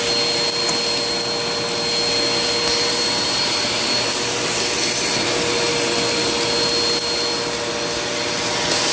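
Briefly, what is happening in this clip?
Vacuum cleaner running steadily, its motor giving a constant high whine over the rush of air, as it is pushed across a hard floor.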